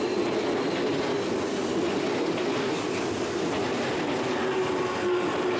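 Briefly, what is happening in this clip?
Tokyu 5050 series electric train running past on a tight curve: a dense rumble and clatter of wheels on rail, with held wheel-squeal tones.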